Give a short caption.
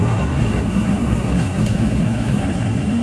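Jet engine spooling up.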